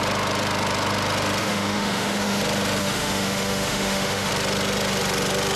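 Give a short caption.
Yard-Man 21-inch walk-behind mower's 7 HP single-cylinder engine running steadily and smoothly, purring like a kitten with its carburettor freshly cleaned.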